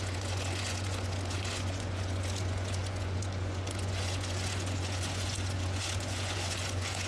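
Black plastic bag rustling and crinkling as hands pick at its knotted top and pull it open, with sharper crackles near the end. A steady low hum runs underneath.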